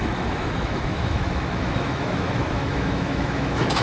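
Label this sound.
drilling rig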